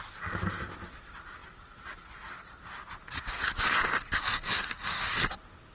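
Rustling and scraping against the camera microphone, as something rubs over the camera. The loudest stretch is a long scraping burst from about three to five seconds in, and it dies down to a faint hiss after that.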